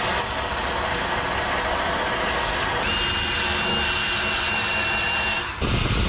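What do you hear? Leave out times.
Einhell cordless drill spinning a wire-brush attachment against rusty engine-bay steel, scrubbing off surface rust. The motor's high whine comes in several runs with short pauses between them, over a continuous scratchy grinding.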